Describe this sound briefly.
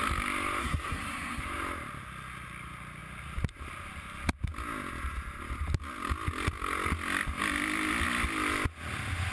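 Honda CRF450 single-cylinder four-stroke dirt bike engine revving up and down over and over, heard from the rider's helmet camera while riding a motocross track. Sharp knocks and clatter come in here and there as the bike hits bumps.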